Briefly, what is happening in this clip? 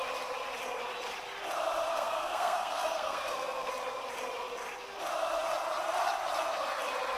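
Football stadium crowd chanting in unison.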